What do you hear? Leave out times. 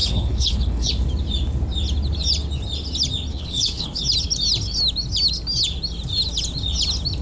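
Newly hatched chicks peeping, a rapid unbroken stream of short high chirps.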